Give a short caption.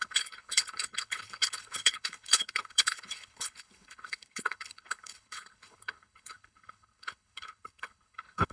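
Rapid metallic clicking and clinking of steel bolts against the alternator's aluminium mounting bracket as they are worked into place.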